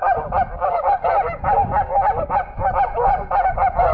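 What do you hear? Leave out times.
A large flock of geese honking continuously, many calls overlapping.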